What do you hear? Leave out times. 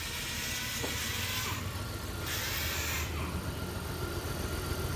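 BMW M52TU B25 2.5-litre inline-six petrol engine idling steadily.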